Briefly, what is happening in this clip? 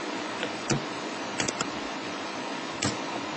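Lock being picked: a handful of short, sharp clicks at uneven intervals from the pick and tension tool working the pins.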